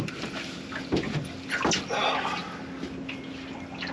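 Several hollow knocks and bumps on the fishing boat's deck and seat as the angler moves and sits down, the loudest about one and a half seconds in, over a steady low hum.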